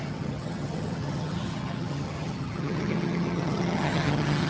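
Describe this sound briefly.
Single-turbo 2JZ inline-six in a Toyota GT86 idling steadily through its exhaust.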